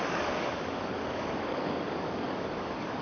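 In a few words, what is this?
ocean waves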